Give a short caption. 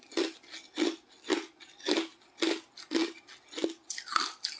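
Clear hard ice being bitten and chewed.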